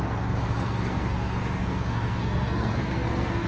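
Steady low drone of diesel locomotive engines on an approaching freight train, with a faint higher tone joining about two and a half seconds in.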